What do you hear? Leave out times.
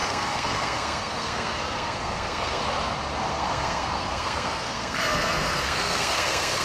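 Cars and trucks driving through deep standing water on a flooded road, tyres splashing and throwing up spray in a continuous rush, with engines running as they pass.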